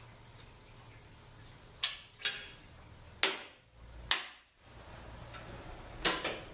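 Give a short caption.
Irregular metal clinks and clunks of the boring jig and guide pieces being taken out of a 5R55S transmission case's servo bore and set down on a metal workbench, about a dozen separate knocks, over a steady low shop hum.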